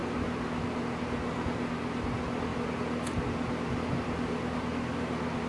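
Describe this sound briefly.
Steady mechanical hum with a constant low drone, as from a fan or similar motor running. A few small sharp clicks sound over it as an Allen key works the bolts on the engine cover.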